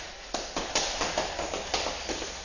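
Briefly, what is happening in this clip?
Punches landing on a heavy punching bag.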